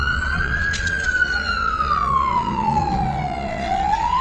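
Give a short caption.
Emergency-vehicle siren in a slow wail, its pitch rising and falling.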